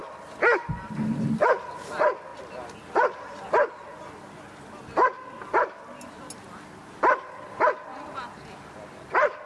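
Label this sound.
dog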